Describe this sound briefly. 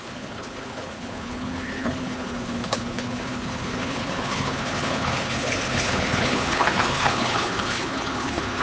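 Suzuki Vitara 4x4 engine running under load while pulling a tree, its revs stepping up and down.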